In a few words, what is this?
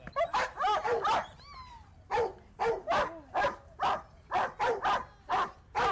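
dog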